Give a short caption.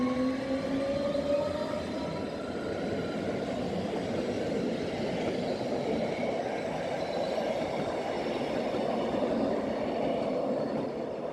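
Pair of Rhaetian Railway ABe 4/4 III electric railcars accelerating away with a train of coaches.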